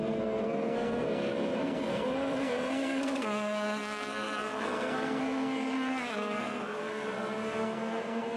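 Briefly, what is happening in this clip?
A pack of side-by-side UTV race cars running on a dirt short course, several engines overlapping and revving up and down through the corners.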